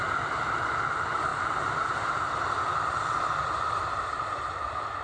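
Kintetsu 80000 series Hinotori limited-express electric train running past at full speed, a steady rush of running noise with a high hum whose pitch sinks slightly as the train draws away.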